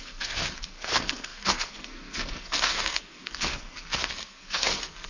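Footsteps in dry fallen leaves, a steady walking pace of about two crackling steps a second.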